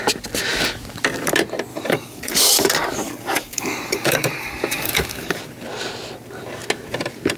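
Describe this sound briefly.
Hands working plastic interior trim and carpet loose at the base of a 2001 VW Beetle's B-pillar: scattered clicks and knocks.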